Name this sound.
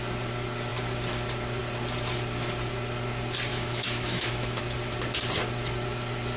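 paper rustling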